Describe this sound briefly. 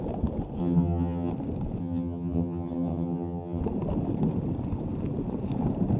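Ocean waves.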